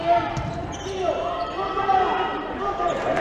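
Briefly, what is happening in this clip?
Basketball game play in a sports hall: a ball bouncing on the court, with players' voices calling out.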